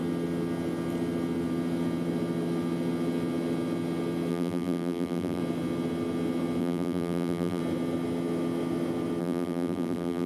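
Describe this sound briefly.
Steady drone of a jet airliner's engines and rushing air heard inside the cabin during the climb after takeoff: an even hum holding several fixed pitches over a wash of noise.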